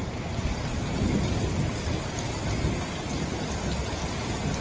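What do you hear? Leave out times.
Thunderstorm: steady rain with rolling thunder.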